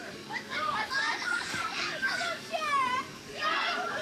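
Young children shouting and calling out in high, overlapping voices while playing a football match, with a louder burst of calls near the end.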